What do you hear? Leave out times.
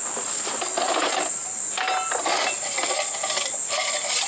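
Clicks and light knocks of camping gear being lifted out of a plastic storage box and set down on a wooden table, over a steady high chirring of crickets.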